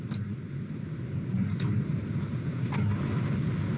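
Computer mouse clicks: a few short sharp clicks, two of them in a quick pair near the middle, over a low steady hum.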